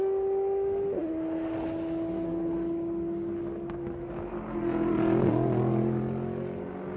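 Race car engine at high revs accelerating down a straight, with one upshift about a second in where the pitch drops and then climbs again. The car passes close, loudest around five and a half seconds in, and fades away.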